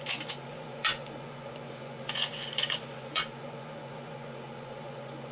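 Go stones clacking: a hand rummaging among the stones in the bowl and setting stones down on the wooden board, giving about half a dozen sharp clicks, the loudest about half a second in. A steady low hum runs underneath.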